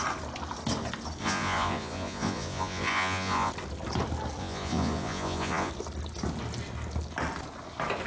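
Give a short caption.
Stiff finger-millet dhedo being stirred in a steel pot with a flat metal spoon.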